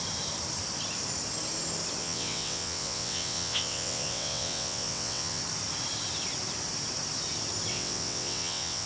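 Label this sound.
insects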